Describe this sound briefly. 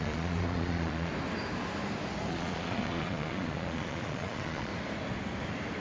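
City street traffic noise: cars and buses running and passing in a steady mix, with a low engine hum underneath.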